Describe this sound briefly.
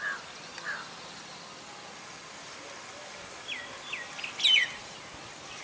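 Birds calling now and then, short chirps and a few quick falling notes, over a steady outdoor hiss.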